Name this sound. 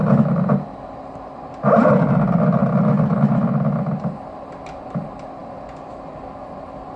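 motor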